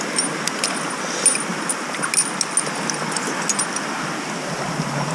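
Shallow, fast river water running steadily over stones around a wading angler's legs, with scattered small clicks and clinks; the sound cuts off abruptly near the end.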